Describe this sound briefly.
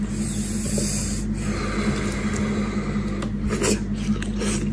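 Bare hands tearing and prying apart a cooked animal head in a chilli-oil sauce: wet squelching and tearing of meat and gristle, small cracks and clicks of bone, and chewing between pulls. A steady low hum runs underneath.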